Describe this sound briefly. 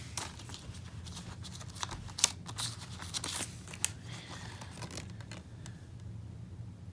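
A paper digital-code insert and the plastic Blu-ray case being handled.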